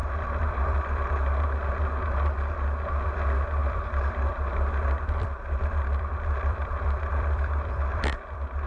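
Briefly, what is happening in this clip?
Steady low wind rumble on a bike-mounted action camera's microphone while riding a road bike at speed, with a few sharp knocks from the bike over the road.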